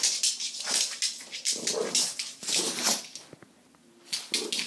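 Wet dog rolling and rubbing itself on a wooden floor to dry off, fur and claws scuffing the boards in quick irregular rubs, with a few short vocal sounds from the dog. The scuffing stops briefly a little before the end.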